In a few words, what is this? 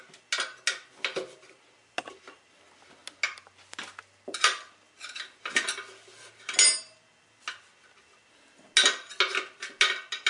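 tire iron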